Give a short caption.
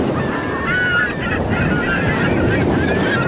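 A flock of geese honking, many calls overlapping continuously, over a steady low rushing noise.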